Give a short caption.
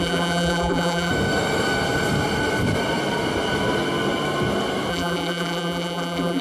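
Siemens Nexas electric train moving at the station. Its traction equipment whines in several steady high tones, and a fainter tone rises in pitch as the train gathers speed, over the rumble of the wheels.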